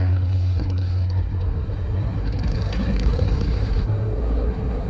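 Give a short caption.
Wind buffeting the microphone of a bicycle-mounted camera while riding, with tyre and road noise from the bicycles and passing street traffic; the wind rumble rises and falls without a break.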